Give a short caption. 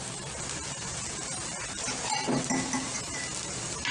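Wheat rava dosas frying in a non-stick pan with a soft sizzle, and a steel spatula tapping and scraping on the pan as they are turned over.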